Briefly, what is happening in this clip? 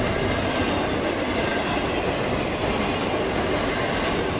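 Intermodal freight train's loaded container well cars rolling past at speed: a loud, steady rush and rumble of steel wheels on rail.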